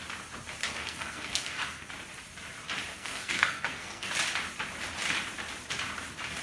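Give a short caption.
Cloth duster wiping marker off a whiteboard: a long run of irregular rubbing strokes.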